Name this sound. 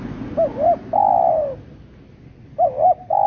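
dove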